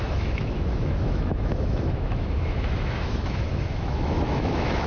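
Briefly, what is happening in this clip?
Wind buffeting the microphone during a downhill ski run, a steady low rumble, with the hiss of skis on the snow swelling and fading with the turns.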